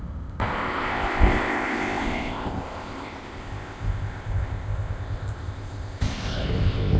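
Road traffic on a town street: a car passing, its tyre and engine noise rising sharply about half a second in and fading over the next two seconds. Near the end a louder low traffic rumble starts abruptly.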